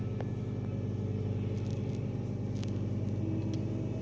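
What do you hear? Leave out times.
Steady low machine drone running evenly throughout, with a few faint clicks.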